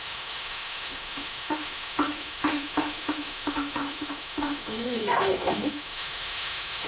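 Tomato-pea masala sizzling steadily in a frying pan as grated paneer goes in. A wooden spatula knocks and scrapes against a steel plate, making a run of ringing clinks from about one and a half to five and a half seconds in, busiest near the end of that run.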